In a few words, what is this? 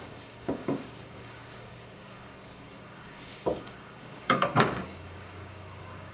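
wood rubbing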